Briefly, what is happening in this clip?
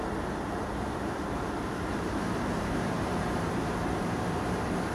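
Steady drone of the boat's engine under way, with a wash of water and wind noise.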